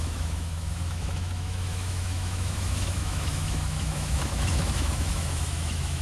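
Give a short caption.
Maruti Gypsy's engine running steadily under way, heard from inside the cabin, as the jeep drives through shallow floodwater with water spraying against the windscreen and body.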